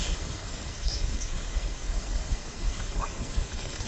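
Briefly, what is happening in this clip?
Lagoon water lapping, with faint, scattered small splashes and ticks as piranhas bite at floating bread, over a low uneven rumble of wind on the microphone.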